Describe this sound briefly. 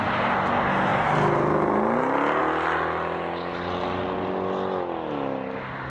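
Mercedes-Benz CL coupé's engine pulling hard away from the corner.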